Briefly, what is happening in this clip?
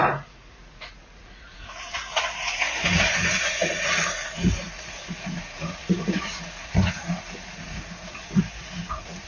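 Chicken, cashews and vegetables sizzling in a wok while a spatula stirs and scrapes them, with scattered knocks of the spatula against the pan.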